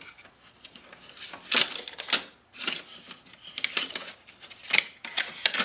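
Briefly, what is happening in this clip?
Unpacking noises: packaging rustling, scraping and clicking as it is handled, and strips of orange packing tape being peeled off a new laser printer.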